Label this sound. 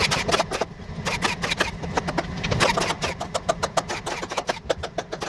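engine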